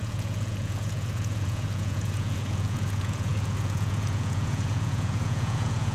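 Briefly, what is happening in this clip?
Diesel freight locomotive approaching and passing, its engine rumble growing louder.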